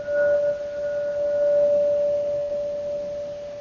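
A single faint chime tone, struck and left to ring: one clear steady pitch that carries on throughout, with a higher overtone that dies away about halfway.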